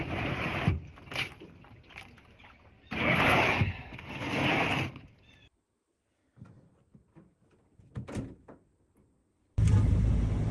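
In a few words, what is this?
water, pickup truck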